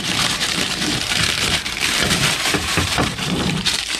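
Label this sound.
plastic wrap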